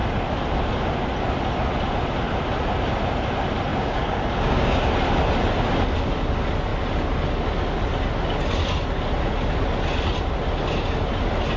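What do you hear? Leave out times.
Sulzer-engined diesel locomotives, a Class 33 and a Class 47, idling side by side with a steady, heavy rumble.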